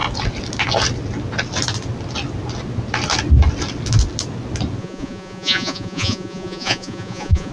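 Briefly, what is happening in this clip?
Sticky homemade lime-green slime being stretched and squeezed by hand, giving faint, irregular wet clicks and pops as it pulls apart and slaps together. There are a few soft low thumps.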